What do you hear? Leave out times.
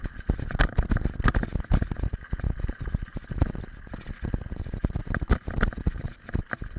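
Mountain bike rolling over a loose gravel lane, picked up by a camera mounted on the handlebar: the tyres crunch on the stones and the bike rattles continuously, over a low wind rumble.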